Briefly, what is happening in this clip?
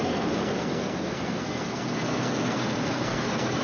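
Combine harvester running steadily as it cuts wheat: a loud, continuous engine drone together with the noise of the header's reel and feed auger taking in the crop.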